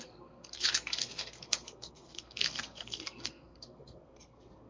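Wrapper of a baseball card pack being torn open and crinkled by hand: a run of faint crackles and clicks for about three seconds, then a few scattered ticks near the end.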